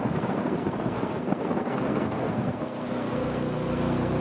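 Motorboat underway: the engine runs steadily under a loud rush of wind and water noise on the microphone. The engine's steady hum becomes clearer about halfway through.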